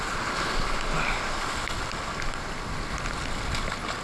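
Ocean surf washing and fizzing over boulders, with wind rumbling on the microphone and a few short sharp ticks scattered through it.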